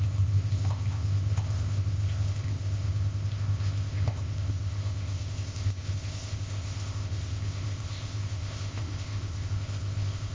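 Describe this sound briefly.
Onions and garlic sizzling in butter in a stainless steel frying pan as cream is stirred in, the spoon scraping the pan.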